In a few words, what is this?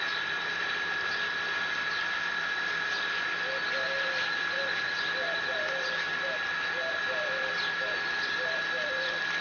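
bird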